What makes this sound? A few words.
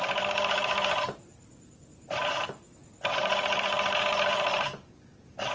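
sewing machine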